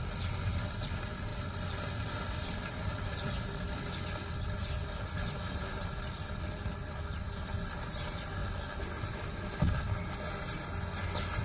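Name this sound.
cricket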